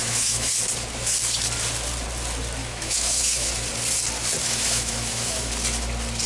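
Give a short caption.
Plastic bag crinkling and rustling in gloved hands as seafood is bagged, in repeated crackly bursts over a steady low electrical hum.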